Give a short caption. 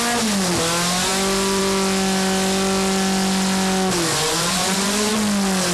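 A car engine is revved hard during a burnout while the rear tires spin.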